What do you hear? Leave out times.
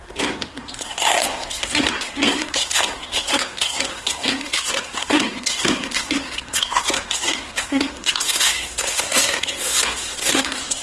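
Hard ice crunching and cracking as it is bitten and chewed, a rapid, continuous run of crisp crunches with a dull jaw thud under them.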